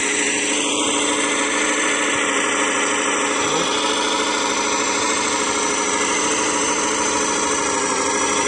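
Handmade radio-controlled model truck running, a steady mechanical drone held at several fixed pitches. A brief extra tone joins for over a second near the end.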